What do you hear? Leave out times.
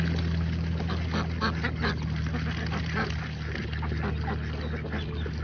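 A flock of domestic ducks quacking in a dense, overlapping chorus as they crowd in to be hand-fed, over a steady low hum.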